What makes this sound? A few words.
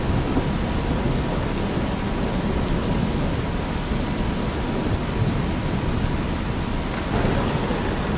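rain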